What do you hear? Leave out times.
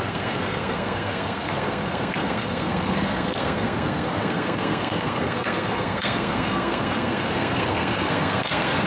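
Scattered small clicks and ticks of hand work on a plastic recoil starter: pliers tugging a thin wire that draws a new starter rope through the housing.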